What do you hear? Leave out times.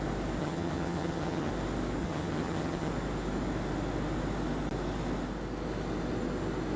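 Steady machinery drone of a large passenger ferry under way, heard from its open deck: a hum with several held tones over an even rushing noise.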